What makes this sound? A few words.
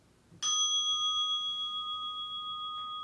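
bell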